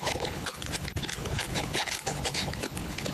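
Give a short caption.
Clear plastic packaging bags crinkling as they are handled and folded, a dense run of small crackles.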